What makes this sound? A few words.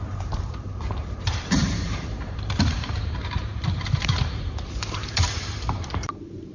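clicks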